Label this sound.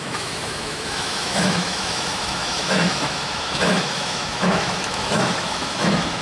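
steam train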